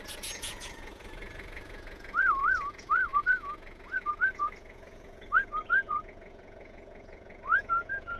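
A person whistling to call a dog: five short phrases of smooth rising and falling notes, separated by pauses, starting about two seconds in. A faint steady engine hum runs underneath.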